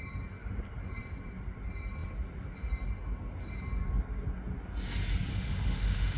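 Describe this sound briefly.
Diesel locomotive of an East Penn Railroad freight train approaching slowly, its engine and rolling cars making a steady low rumble with faint high squeals on and off.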